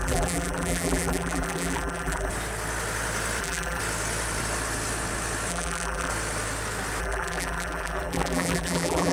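Deutz tractor's diesel engine running steadily as the tractor drives along, heard from inside the cab, with a louder, rougher stretch near the end.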